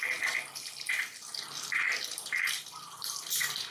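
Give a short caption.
Water spurting from a leaking pipe fitting and spattering down onto a tiled step and puddle, a steady irregular splashing.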